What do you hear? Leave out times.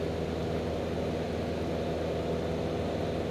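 Single-engine light aircraft's piston engine and propeller droning steadily in flight, heard inside the cabin.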